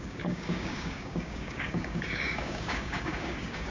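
Footsteps of a person walking across a hall floor: irregular soft knocks, a couple a second, over a low steady rumble of room noise.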